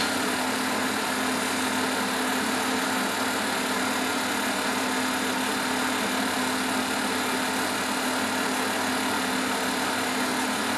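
Steady electrical hum with an even hiss from an automated cooking machine's induction heater running, heating its pot of water at about 101 °C, just short of the boil.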